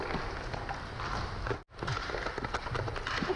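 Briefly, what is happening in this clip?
Hockey rink play heard from a helmet camera: a steady noisy rush with many small clicks and taps of sticks, pucks and skates.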